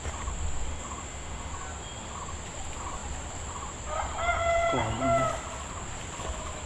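A rooster crowing once, about four seconds in, over a steady high-pitched insect drone. A brief low thump comes under a second in.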